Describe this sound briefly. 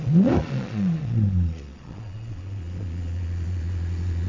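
Ferrari F8 Tributo's twin-turbo 3.9-litre V8 idling.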